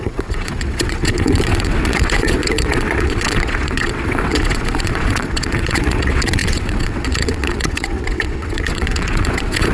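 Bicycle rolling over a gravel dirt trail: the tyres crunch and crackle on the stones, with a constant low rumble and frequent sharp rattles and knocks from the bumps.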